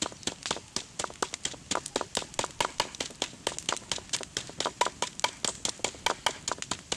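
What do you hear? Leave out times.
Wooden pestle pounding in a small clay mortar.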